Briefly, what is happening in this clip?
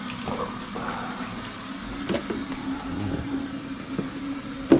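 Electric drum drain-cleaning machine running with a steady hum while its cable is worked through a grease-clogged kitchen drain line. Scattered knocks and clanks come from the cable against the pipe.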